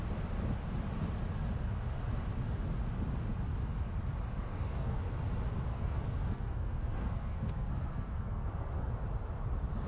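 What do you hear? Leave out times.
Road and wind noise from a moving vehicle, a rumbling, buffeting rush.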